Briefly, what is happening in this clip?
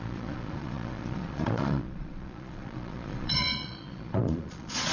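Heavy thuds and knocks as a rotten wooden stringer is broken and pried out of a fiberglass boat's shaft alley.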